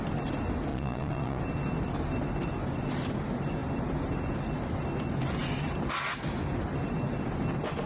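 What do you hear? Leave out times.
Steady low rumble of workshop background noise, with about a dozen sharp clicks and knocks at irregular moments from the electric scooter and its parts being handled.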